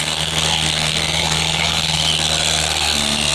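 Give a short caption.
Diesel tractor engines pulling heavy loads of sugarcane, running steadily with the engine note shifting as the tractors pass.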